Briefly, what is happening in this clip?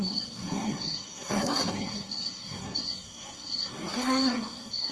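A jaguar growling in long drawn-out calls that rise and fall.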